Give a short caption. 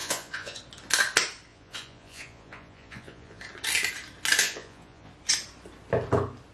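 Kitchen scissors snipping through boiled king crab leg shell: irregular sharp cracks and crunches of the shell splitting.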